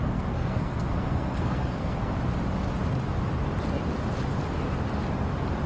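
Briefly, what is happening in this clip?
Motorboat engine running steadily under way, with wind noise on the microphone and water rushing past the hull.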